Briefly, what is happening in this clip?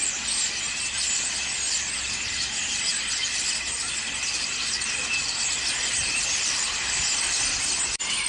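A flock of common starlings chattering together: a steady, dense mass of overlapping clicks and high whistles.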